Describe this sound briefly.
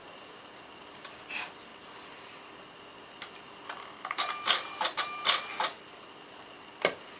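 JetStamp Pro handheld inkjet marking device being set on glass items and printing.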